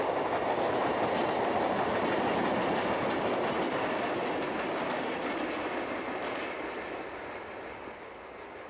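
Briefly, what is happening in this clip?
Yoro Railway three-car electric train passing, with its wheels clicking over rail joints.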